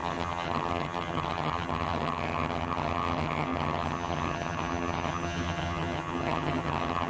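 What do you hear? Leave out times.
Third-rail electric multiple unit trains with nose-suspended traction motors running through the station, making a steady motor whine and growl over a low hum.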